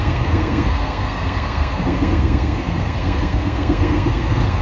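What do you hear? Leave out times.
ONCF passenger train carriage running at speed, heard from inside: a steady low rumble of the wheels on the rails that does not let up.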